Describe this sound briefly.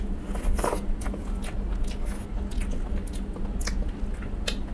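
Close-miked chewing of a handful of rice and mashed okra, with many short wet mouth clicks and smacks scattered through, while fingers pick up and mix more food on the plate.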